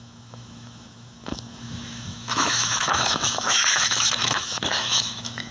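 Picture book pages being handled and turned: paper rustling and crinkling with a few light clicks, starting about two and a half seconds in and dying away about five seconds in, over a low steady hum.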